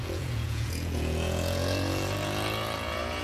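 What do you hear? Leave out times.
A motor vehicle's engine running steadily.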